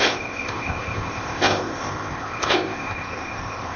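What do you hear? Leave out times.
Railway turntable rotating a steam locomotive: the drive gives a steady high whine.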